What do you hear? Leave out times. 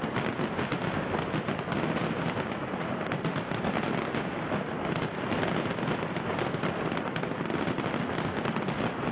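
A large fireworks display at full intensity: many shells bursting and crackling in a dense, unbroken stream of bangs.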